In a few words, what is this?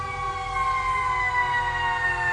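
siren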